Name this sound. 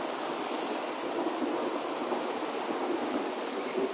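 waterfall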